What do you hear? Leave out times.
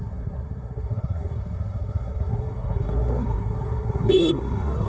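Yamaha Aerox 155 scooter's single-cylinder engine running.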